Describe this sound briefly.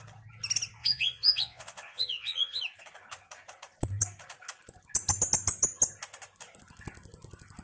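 Male copper-throated sunbird (kolibri ninja) singing steadily.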